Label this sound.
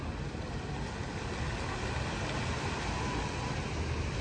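ambient noise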